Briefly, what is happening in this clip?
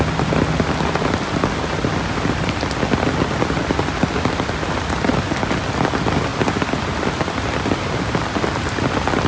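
Steady rain falling, an even dense patter and hiss.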